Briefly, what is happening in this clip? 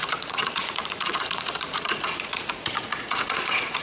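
Typing on a Leopold FC700RT mechanical keyboard with Cherry MX Brown switches.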